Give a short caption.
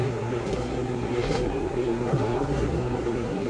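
Industrial sewing machine stitching through vinyl sheet: a steady motor hum.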